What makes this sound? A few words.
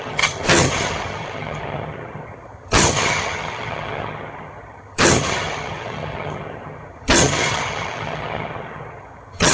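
rifle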